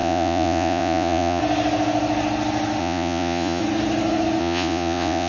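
Shop air compressor running, a steady mechanical hum with a fast pulsing texture; one of its tones drops away near the end, and a single faint click comes about four and a half seconds in.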